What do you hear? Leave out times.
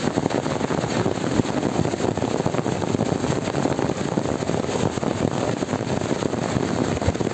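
Heavy hail falling: a steady, dense clatter of countless small hailstones striking the ground.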